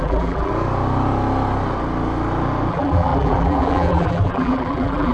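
Motorcycle engine heard from the bike itself, pulling away and accelerating with a steady rise in pitch, then a brief dip about three and a half seconds in as the rider shifts up a gear.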